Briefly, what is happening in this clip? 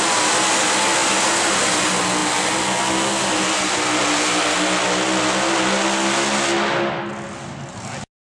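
The engine of a 6,200 lb two-wheel-drive super modified pulling truck runs at full throttle under heavy load as the truck drags the weight transfer sled.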